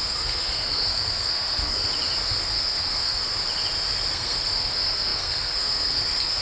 達保農場三區, 土坂, 達仁鄉 - Late night in the mountains
Late night in the mountains, Insect noise, Stream sound